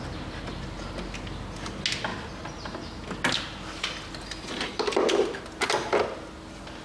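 A series of short, sharp clicks and knocks from hands working plastic clips and a wiring connector in a car's engine bay, loudest about four and a half seconds in, over a faint steady hum.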